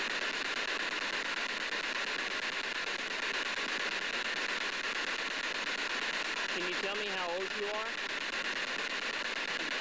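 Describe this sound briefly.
P-SB7 spirit box scanning radio stations and played through a portable speaker.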